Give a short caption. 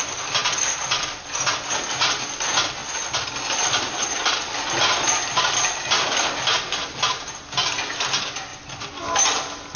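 Horizontal bottle labeling machine running.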